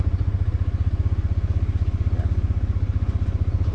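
An engine idling with a steady, fast, low putter that starts a moment in and holds an even rhythm.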